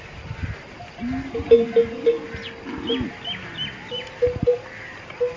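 Camel neck bells clanking irregularly as the herd grazes and moves, with a low animal call now and then.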